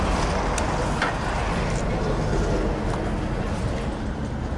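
Honda XRE 190's single-cylinder engine idling steadily, with a few light clicks about one to two seconds in.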